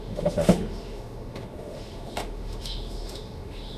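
Hand rivet-nut tool setting a threaded rivet nut into the sheet metal of a car's rear hatch: a sharp click about half a second in, then a few lighter clicks.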